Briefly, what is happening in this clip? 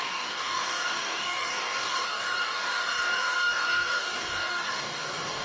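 Steady high-pitched whine of jet turbines running, several tones held over a broad rush of noise.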